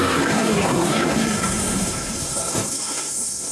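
Pickup truck engine revving up and easing off as the truck pulls a palm tree out of the ground with a tow strap. The revs rise and fall over about two seconds, then the sound drops away.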